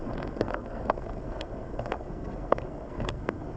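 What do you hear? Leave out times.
A car creeping along a snow-covered dirt track, heard from inside the cabin: a steady low rumble of engine and tyres.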